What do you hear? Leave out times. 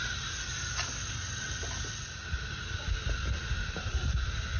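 Garden hose spray nozzle hissing steadily as water sprays onto straw and compost.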